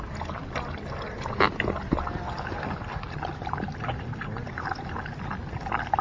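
Two Bernedoodles lapping water from a metal bowl, close up: an irregular run of wet slurps and small splashes that fades out near the end.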